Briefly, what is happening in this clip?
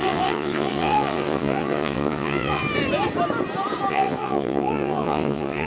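Many voices shouting and cheering over one another, celebrating a goal just scored.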